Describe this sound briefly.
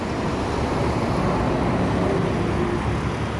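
Road traffic noise.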